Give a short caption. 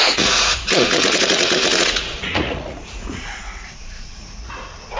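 Impact wrench rattling in several short bursts on the crankshaft main bearing cap bolts of a stripped Hyundai G4KD engine block.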